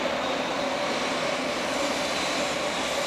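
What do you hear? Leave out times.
A long freight train passing at speed: a steady hum as the electric locomotive approaches.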